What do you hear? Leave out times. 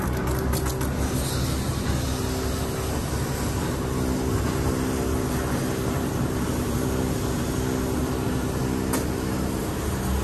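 Engine of a truck-mounted crane running steadily.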